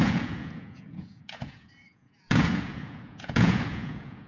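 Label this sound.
fireworks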